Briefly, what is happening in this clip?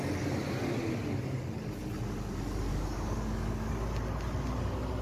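Diesel coach engine running as a bus pulls away close by.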